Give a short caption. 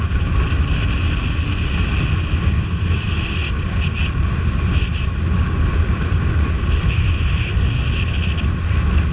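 Wind rushing over the camera microphone of a Suzuki Bandit 1250S ridden at speed, with the inline-four engine and road noise beneath. The engine note rises faintly a few times.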